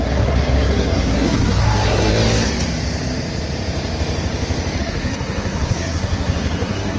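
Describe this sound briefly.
Motorcycle engine running, its pitch rising and falling with the throttle.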